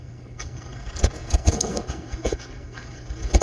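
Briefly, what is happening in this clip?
Hand file scraping across a carved softwood piece in short, irregular strokes, often in small clusters with pauses between.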